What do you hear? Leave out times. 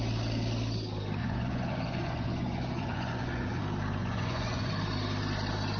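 Ford 3000 tractor's three-cylinder engine running steadily while pulling a loaded trailer.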